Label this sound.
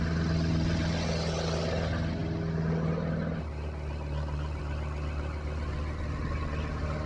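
ATV engine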